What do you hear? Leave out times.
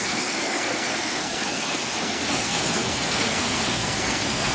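Artificial rock waterfall splashing into a pool: a steady rush of falling water.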